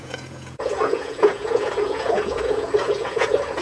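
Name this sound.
hoe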